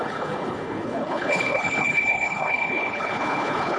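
A referee's whistle blown in one long, steady, high-pitched blast, starting about one and a half seconds in and cutting off sharply after about two and a half seconds, typical of a signal ending a timeout.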